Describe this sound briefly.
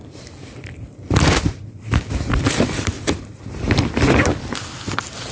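Cat's fur brushing and rubbing directly over the microphone.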